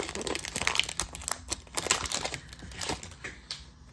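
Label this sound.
foil wrapper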